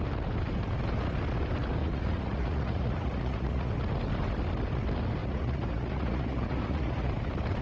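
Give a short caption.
1967 Triumph T100R Daytona's 500cc parallel-twin engine running steadily at cruising speed while riding, with wind noise.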